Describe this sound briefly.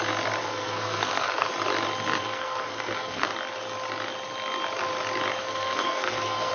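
Electric hand mixer running at a steady speed, its motor giving a constant whine while the beaters whip ghee and cold water into a white, creamy froth.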